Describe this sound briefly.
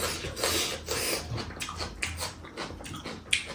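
A person chewing a mouthful of fish curry and rice close to the microphone: faint, wet mouth clicks and smacks, irregular throughout.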